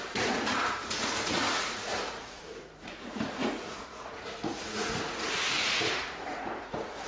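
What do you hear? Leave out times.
Packaging being handled during an unboxing: rustling and scraping of cardboard and wrapping, with scattered knocks and thumps.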